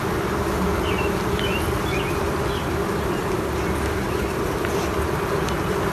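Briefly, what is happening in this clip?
Honeybees buzzing steadily in a dense mass over an open hive, a continuous even hum from the bees on and around a lifted brood frame.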